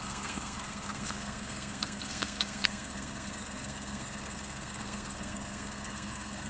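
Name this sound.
hum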